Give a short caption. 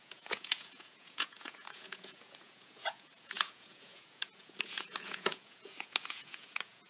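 A sheet of origami paper being folded and creased by hand, with irregular paper crinkles and sharp little crackles as an edge is folded over to a crease and pressed flat.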